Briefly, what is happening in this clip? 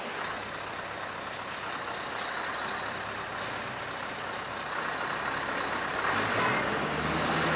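Scania R560 truck's 16-litre V8 running through an open, straight-piped exhaust as the truck manoeuvres.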